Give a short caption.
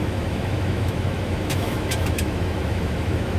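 Steady flight-deck noise of a Boeing 737 in its climb after takeoff: a constant low rumble of airflow and engines, with a few faint clicks scattered through.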